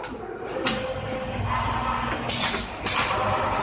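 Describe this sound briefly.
Richpeace automatic template sewing machine with auto loader working.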